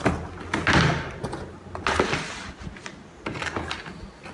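Cardboard box and packaging being handled on a table: a sharp knock about half a second in, the loudest, then a short scraping rustle and a few lighter knocks.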